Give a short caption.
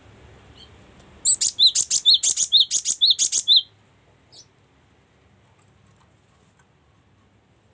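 Caged cinereous tit singing.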